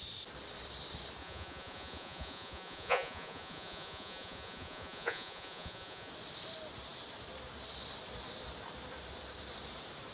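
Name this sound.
insects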